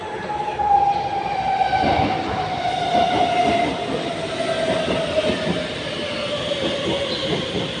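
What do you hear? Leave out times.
R151 metro train's electric drive whining steadily down in pitch as it brakes into the station, with its wheels clattering over the rail joints.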